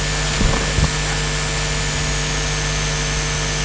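Steady electrical hum with a faint high-pitched whine, broken by two faint short sounds in the first second or so.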